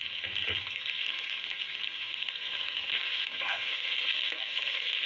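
Sliced onions, green chillies and grated ginger sizzling in hot oil in a pan, stirred with a spatula that clicks and scrapes against the pan now and then.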